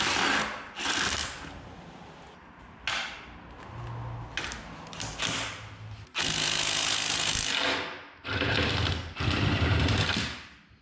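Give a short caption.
Cordless impact driver hammering in several bursts as it backs out the bolts holding a manifold to a forklift's top plate.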